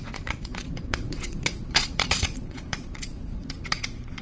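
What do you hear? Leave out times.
Plastic Plarail toy train car and chassis being handled.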